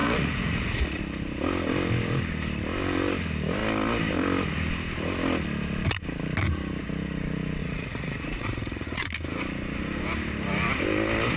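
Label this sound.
dirt bike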